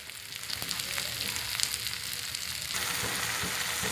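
Onion paste and ground spices sizzling in oil in a non-stick kadhai, with small scattered crackles as it is stirred. About three seconds in, the sizzle becomes fuller and louder.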